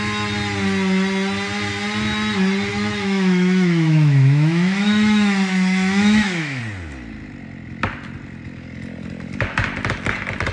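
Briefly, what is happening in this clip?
Husqvarna 55 Rancher two-stroke chainsaw with a 16-inch bar, cutting into a large pine. It idles between several bursts of full throttle.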